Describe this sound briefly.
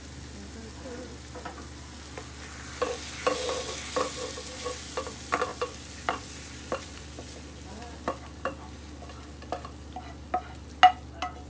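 A spoon scraping and knocking against a frying pan as fried onion and tomato sauce is emptied into a pot of fava beans and potatoes.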